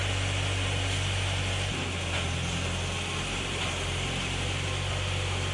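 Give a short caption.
Skid-steer loader's engine running steadily while the machine lifts and sets round hay bales onto a bale feeder.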